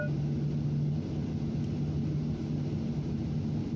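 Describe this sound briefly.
Cabin noise of a Boeing 737-800 taxiing, heard from a window seat by the wing: a steady rumble from the CFM56 jet engines.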